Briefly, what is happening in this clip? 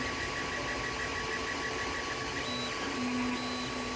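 Creality Ender 3 3D printer running a print: its stepper motors whine in short, shifting tones as the print head moves, over a steady hum from the hotend cooling fans.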